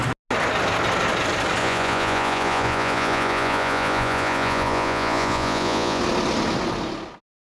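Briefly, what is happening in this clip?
Street traffic noise with motor vehicle engines.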